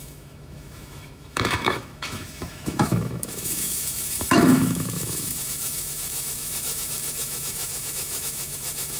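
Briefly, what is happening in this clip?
Garri being sifted through a perforated aluminium sieve: a few knocks.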